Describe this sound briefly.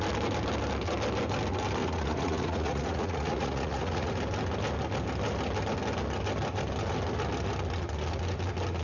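Supercharged 541-cubic-inch Hemi V8 running steadily on an engine stand, its exhaust coming straight out of open long-tube headers.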